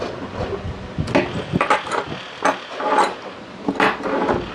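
Steel C-clamps being unscrewed and set down on a wooden workbench: a string of separate metal clicks and knocks, the loudest clunk about four seconds in, followed by a short clatter.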